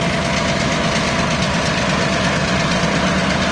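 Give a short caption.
Two diesel switcher locomotives running at low throttle as they haul a train of covered hoppers, with a steady low engine hum.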